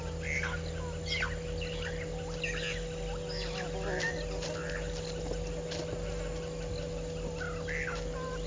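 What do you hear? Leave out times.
Egyptian geese calling, a run of short, repeated calls scattered throughout, over a steady low hum.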